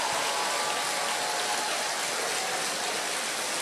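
Large audience applauding, a steady clatter of many hands clapping at once.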